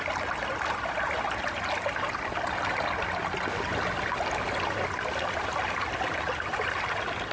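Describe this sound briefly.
Shallow creek water rushing over rocks in a riffle: a steady flowing sound with brief louder splashes here and there.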